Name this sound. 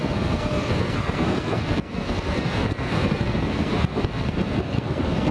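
wind noise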